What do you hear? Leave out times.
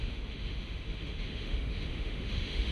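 Wind buffeting the microphone of a camera on a moving bicycle, a steady heavy rumble with road and tyre noise.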